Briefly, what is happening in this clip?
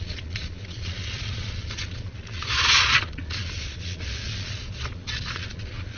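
A paper book dust jacket being folded, creased and smoothed by hand over a journal cover board, rustling and sliding in scattered bursts of paper noise.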